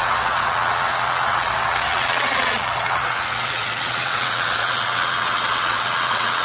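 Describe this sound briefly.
Festool Domino DF 500 joiner running and plunging mortises into a plywood panel, over the steady hiss of its attached dust extractor.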